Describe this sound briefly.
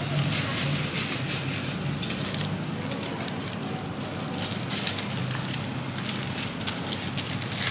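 Crinkling and rustling of a thin wrapping sheet as gloved hands fold it around a peeled durian pod, irregular and continuous, over a steady low hum.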